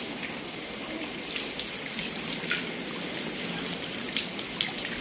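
Rain falling steadily, with many separate drops ticking on wet concrete and leaves.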